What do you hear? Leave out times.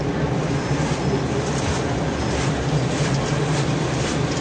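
Caramel popcorn coating kettle running, its motor-driven stirring paddle turning popcorn through the caramel: a steady mechanical drone with faint light clicks over it.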